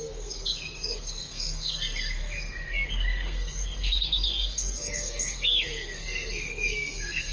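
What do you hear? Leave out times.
Many small birds chirping in a busy chorus of short, overlapping calls.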